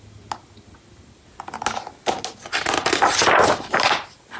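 Page of a hardcover picture book being turned: paper rustling and crinkling in a run of short scrapes, starting about one and a half seconds in and ending near the end.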